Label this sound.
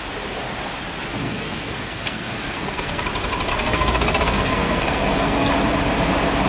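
boat engine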